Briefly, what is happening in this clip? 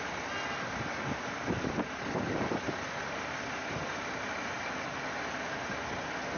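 A freight train of empty intermodal flatcars rolling past with a steady rumble, broken a few times by short clusters of wheel clatter and clanks.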